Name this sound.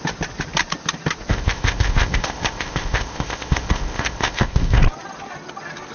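English wheel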